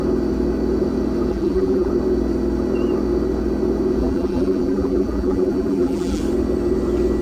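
Steady low hum with a faint rumble underneath, unchanging throughout: background room tone, with a faint brief rustle about six seconds in.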